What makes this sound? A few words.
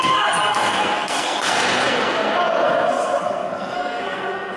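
badminton racket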